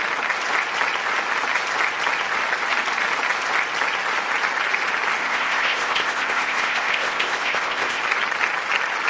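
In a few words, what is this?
sound effects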